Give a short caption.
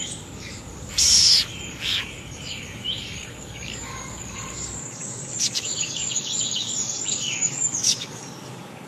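Many small birds chirping in short, sharp notes throughout.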